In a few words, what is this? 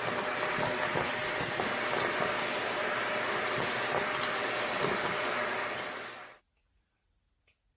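vacuum cleaner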